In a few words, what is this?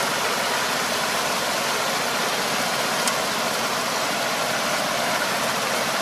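tractor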